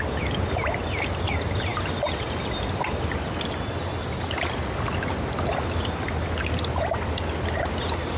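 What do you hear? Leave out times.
Calm pond ambience.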